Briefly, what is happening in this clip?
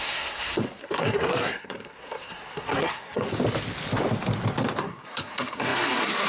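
Gear being handled in the back of a pickup: a run of knocks, clunks and clicks, with sliding rushes as truck-bed storage drawers and a fridge slide are pushed in and out.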